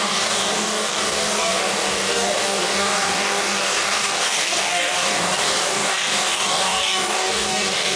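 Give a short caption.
Several 125cc micro sprint car engines racing on a dirt oval: a continuous loud, high-pitched drone of overlapping engines whose pitches rise and fall as the cars go through the turns and pass by.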